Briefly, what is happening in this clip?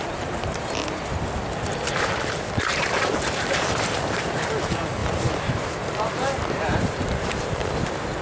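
Horse hooves clip-clopping as a horse is ridden along a trail, heard from the saddle as a run of irregular knocks.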